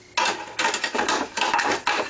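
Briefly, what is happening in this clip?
Plastic fingerboard ramp pieces being handled and fitted together by hand.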